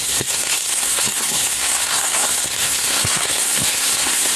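Fresh fiddlehead fern (pako) shoots frying in a hot wok with garlic, onion and ginger: a steady sizzle with frequent sharp pops and crackles as the wet greens hit the oil and are tossed.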